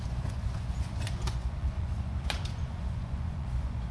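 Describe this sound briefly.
Baseballs knocking sharply against a wall and into catchers' mitts during a wall-ball reaction drill.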